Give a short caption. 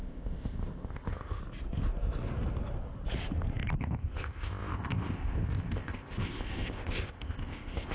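Car driving, heard from inside the cabin: a steady low road rumble.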